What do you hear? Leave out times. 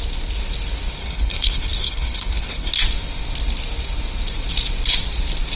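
Snack packages and loose items being handled: rustling, crinkling and rattling.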